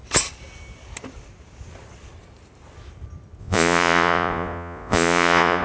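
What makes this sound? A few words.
carbine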